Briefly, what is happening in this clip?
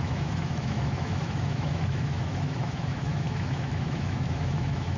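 Hot oil in a commercial deep fryer bubbling and sizzling hard around a submerged wire strainer basket, a steady crackling hiss over a steady low hum.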